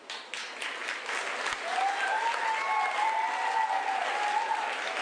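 Audience applauding, breaking out just after the start, with a long drawn-out cheering whoop over the clapping from about two seconds in.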